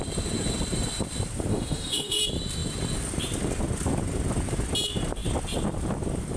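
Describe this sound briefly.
Motorcycle riding along a road, with wind rushing over the microphone and a steady low engine and road rumble.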